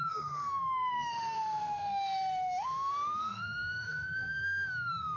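A siren wailing, its pitch rising and falling slowly twice, over a low rumble.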